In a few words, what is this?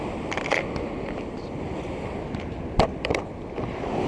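surf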